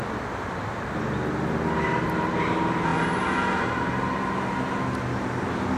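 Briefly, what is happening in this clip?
Jet engine noise from a Boeing 787 on approach with landing gear down, passing overhead and moving away: a steady rumble with several whining tones that slide slowly in pitch.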